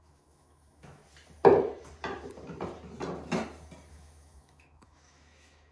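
Handling noise: a run of about six short scrapes and knocks, the first the loudest, as damp lining paper is pushed behind a loosened plastic socket faceplate with a screwdriver.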